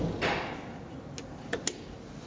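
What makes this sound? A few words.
elevator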